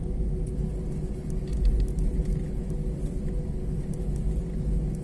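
Jet airliner cabin noise while taxiing after landing: a steady low rumble with a steady hum, and a few faint clicks about one and a half seconds in.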